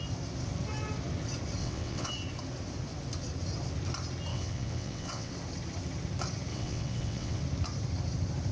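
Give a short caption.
Chopped onion sizzling in hot oil in a steel wok over a gas burner's steady low roar.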